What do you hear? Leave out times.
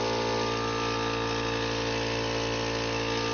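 Air-driven coolant vacuum filler running on shop compressed air: a loud, steady hiss with a hum as it pulls a vacuum on the car's cooling system after the radiator replacement.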